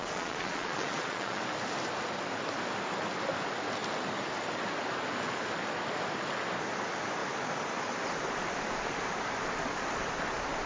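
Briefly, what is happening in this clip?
Steady rush of water from a brook's rapids.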